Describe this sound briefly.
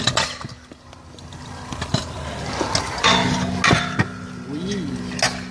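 Stunt scooter wheels and deck knocking on concrete as it is ridden and landed: several sharp knocks.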